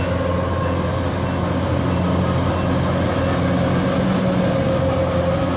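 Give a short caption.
Kubota DC-105X combine harvester's diesel engine and threshing machinery running steadily with a constant hum as the tracked machine works through deep mud.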